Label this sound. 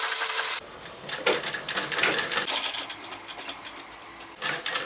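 sewing machine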